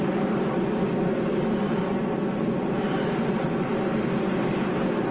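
Harrier's Rolls-Royce Pegasus engine heard from inside the cockpit as the jet hovers and turns in place: a steady, even hum of many tones over a bed of noise.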